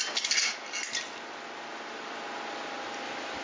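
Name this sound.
scooter frame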